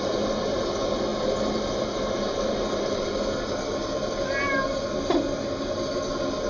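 Domestic cat giving one short, high meow about two-thirds of the way in, followed a moment later by a brief sharp sound.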